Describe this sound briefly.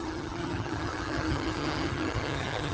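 Level crossing barrier mechanism whining steadily as the booms rise.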